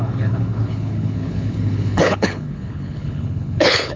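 A car engine idling with a steady low hum, and a person coughing twice, the first a double cough about two seconds in, the second near the end.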